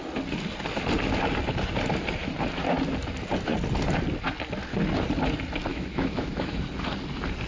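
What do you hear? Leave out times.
Trek Slash 8 mountain bike riding down a wet trail: a steady rush of tyre and wind noise with constant rattling clicks and knocks from the bike over bumps.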